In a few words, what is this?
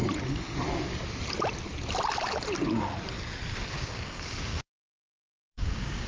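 water splash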